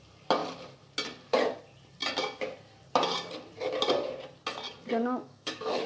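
A spoon scraping and stirring beef pieces through spiced oil in an aluminium pot, in irregular strokes about once a second, with light sizzling underneath. The meat is being fried in the masala to brown it before water goes in.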